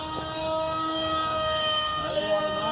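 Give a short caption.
Electric motor and 5-inch propeller of a small RC jet model in flight: a 2200 kV brushless motor giving a steady high whine that shifts only slightly in pitch.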